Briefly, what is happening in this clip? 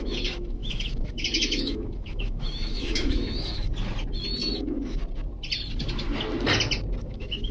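Small finches chirping and twittering in quick, high calls around a drinker, with a low cooing underneath. A few short soft thumps stand out as the loudest sounds.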